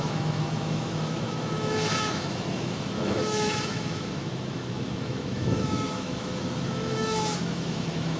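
Flywing FW200 direct-drive electric RC helicopter in flight, its motor and rotor making a steady buzzing drone whose pitch shifts slightly as it manoeuvres, with a few brief rushing swells of noise.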